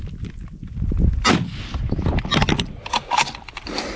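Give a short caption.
Several sharp knocks and a low rubbing.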